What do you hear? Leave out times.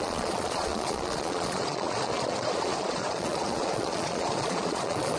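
Water rushing and splashing through a breach in a beaver dam, a steady flow draining the dammed-up water into the channel below.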